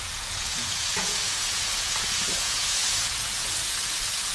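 Crappie fillets sizzling in oil on a Blackstone flat-top griddle, a steady hiss, with one short tap of the metal spatula about a second in as a fillet is turned.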